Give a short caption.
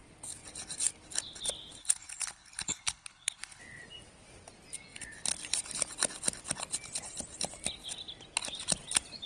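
A knife whittling a thin wooden stick.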